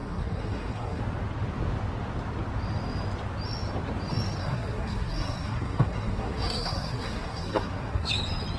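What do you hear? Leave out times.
Steady low rumble of wind and water around a boat, with short high bird chirps scattered throughout.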